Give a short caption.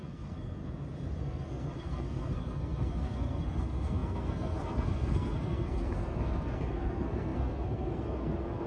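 A heritage passenger train crossing a railway bridge.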